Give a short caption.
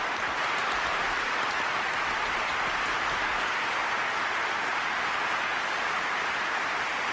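Television studio audience applauding steadily.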